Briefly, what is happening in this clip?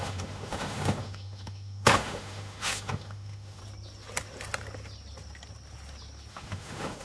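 A steady, high-pitched insect trill, with irregular sharp knocks, taps and rustles throughout.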